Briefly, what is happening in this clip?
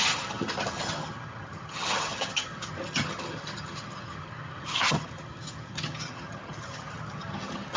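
Handling noise as Bosch 12 V battery packs and a charger are set into a packing-foam holder on an MDF board: scattered plastic clicks and knocks.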